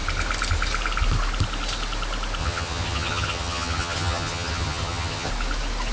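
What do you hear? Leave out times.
Steady rush of a shallow river.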